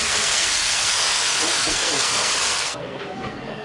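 Steam hissing steadily from a dumpling steamer, cutting off abruptly about three seconds in.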